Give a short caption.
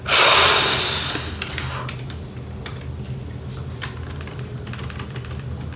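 Scattered light clicks of typing on a keyboard over a low steady hum.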